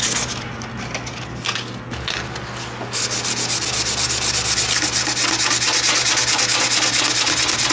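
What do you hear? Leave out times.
Sandpaper rubbed back and forth by hand across a sheet of clear shrink plastic.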